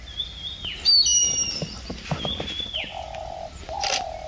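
Wild bird calling four times: each call is a short whistled note held level and then sliding down in pitch, and the second, about a second in, is the loudest and richest. A buzzy sound joins in the middle, and a sharp click comes a little after four seconds.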